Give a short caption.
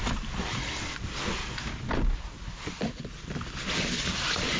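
Car driving on a snowy road.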